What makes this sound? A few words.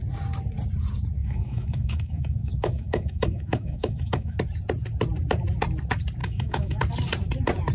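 knocking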